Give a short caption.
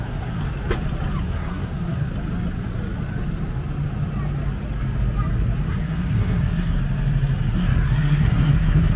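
Busy city street traffic.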